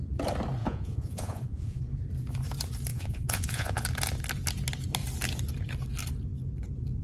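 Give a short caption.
Scissors snipping open a foil trading-card pack, the foil wrapper crinkling and crackling in bursts as it is handled and the cards are pulled out.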